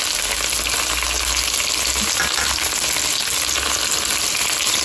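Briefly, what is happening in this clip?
Cut okra frying in hot oil in a stainless steel pot: a steady sizzle with fine crackling. A few light clinks of a metal spoon against the pot are heard through it.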